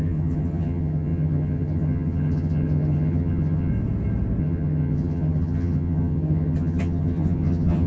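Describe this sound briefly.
VLocity diesel railcar pulling away and accelerating, heard from inside the driver's cab.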